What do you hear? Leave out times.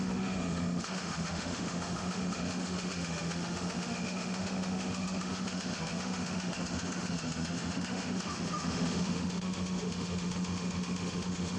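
Diesel engine of a Zoomlion ZE490EK-10 ripper excavator running steadily under working load while it rips limestone.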